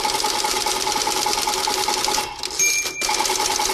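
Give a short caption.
Typewriter typing in fast, very even keystrokes over a steady hum.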